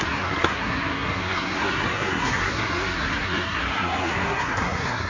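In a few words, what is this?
road traffic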